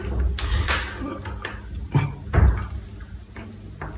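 Light irregular clicks and handling knocks of a plastic handlebar phone mount and its screw being fitted by hand, with a couple of duller bumps a little after two seconds in.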